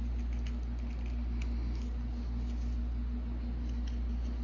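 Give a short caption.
Carving knife whittling a small piece of wood by hand.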